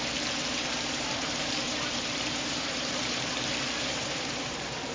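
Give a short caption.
Chicken deep-frying in commercial fryer baskets: hot oil bubbling and sizzling steadily, with a low steady hum underneath.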